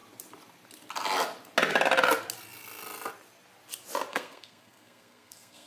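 Plastic ripcord launcher rasping as its toothed cord is pulled to launch a toy spinning top, about a second in. The top then spins and rattles on the cardboard floor of a box, with another short clatter about four seconds in.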